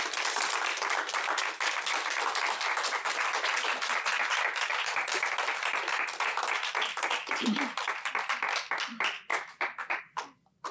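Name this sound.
audience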